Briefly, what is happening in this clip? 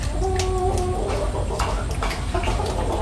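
Clucking animal calls, some drawn out into short held tones, over light scattered clicks and a steady low hum.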